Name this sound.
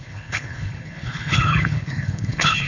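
crow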